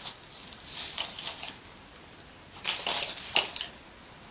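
Hands rummaging through packaging and small cosmetic tubes: light rustling and clicking in three short spells.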